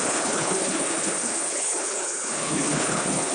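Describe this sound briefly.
Air-resistance rowing machine's fan flywheel whooshing as it is rowed hard.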